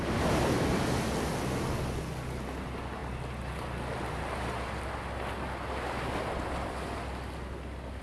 開元港, Koto island - Small port
Small port, Traffic Sound, Sound tide
Zoom H2n MS +XY